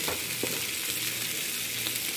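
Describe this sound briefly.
Pork pieces sizzling in a pan as they brown, with a wooden spatula scraping and clicking against the pan now and then as they are stirred.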